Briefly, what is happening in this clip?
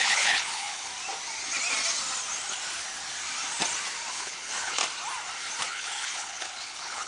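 Electric 1/10-scale off-road RC buggies racing on a dirt track.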